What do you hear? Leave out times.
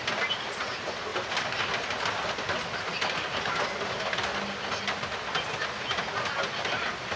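Steady hiss of heavy rain, with a few sharp clicks and taps scattered through it.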